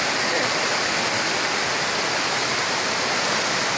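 Heavy rain pouring down, a steady, even rush of water with runoff flowing across the ground.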